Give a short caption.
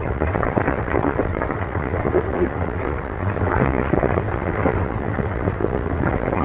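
Fistfight on an old film soundtrack: irregular punches, thuds and scuffling.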